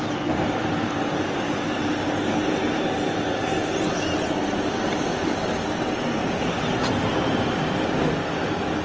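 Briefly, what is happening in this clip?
Radio-controlled model excavator working its boom and bucket.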